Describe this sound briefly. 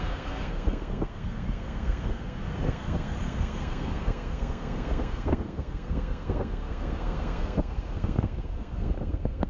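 Wind buffeting the microphone of a moving motorcycle, over the rumble of its engine and tyres.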